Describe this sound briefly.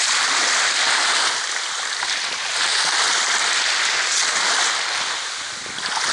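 Small sea waves washing over sandy shallows.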